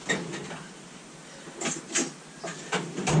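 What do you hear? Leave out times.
Clicks and knocks of a steel workshop cabinet being rummaged through, a drawer or door opening and closing.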